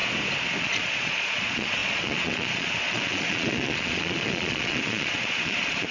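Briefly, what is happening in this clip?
Firewood saw-and-splitter machine running, its saw cutting into a log with a steady high whine.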